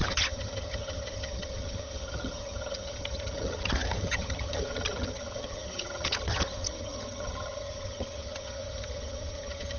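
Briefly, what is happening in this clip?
Handling noise as makeup items and the compact case are picked up and used: scattered sharp clicks and taps, some in quick little clusters, over a steady hiss and a faint steady hum.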